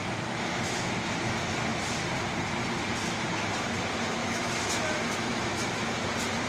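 A row of palm kernel oil expellers running together: electric motors driving the screw presses by belts, making a steady mechanical drone with a hum and faint light ticks.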